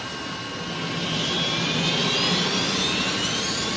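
Jet airliner engines running up, a rising whine over a steady rumble that grows louder about a second in, as the plane is throttled up for its takeoff roll.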